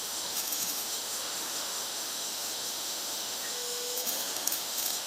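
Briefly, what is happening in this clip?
Insects chirring steadily, a high-pitched, evenly pulsing drone.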